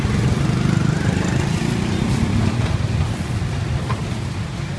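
Steady low mechanical rumble, like a running engine or motor, with a few faint clicks.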